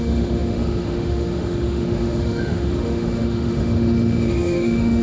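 Hydraulic scrap metal baler running, its power unit giving a steady hum with two low tones. A brief high squeal comes about two-thirds of the way through.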